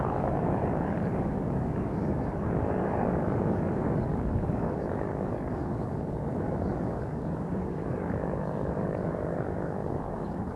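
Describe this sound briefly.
UH-1J helicopter's two-blade main rotor and single turboshaft engine, lifting off from a low hover and climbing away.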